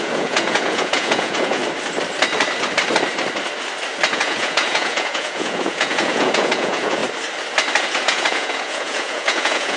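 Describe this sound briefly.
Passenger trains passing on multiple-track mainline. First an NJ Transit MultiLevel commuter train runs by with a loud, heavy rumble.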